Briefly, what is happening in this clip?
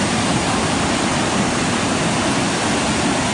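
Waterfall pouring down a rock face: a loud, steady rush of falling water.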